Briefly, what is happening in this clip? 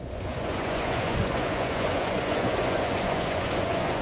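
Heavy rain pouring steadily, a dense even hiss.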